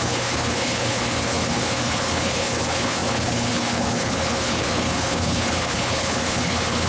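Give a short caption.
Motorboat engine running at a steady cruising speed, a constant drone. It is mixed with the rush of churning wake water and wind.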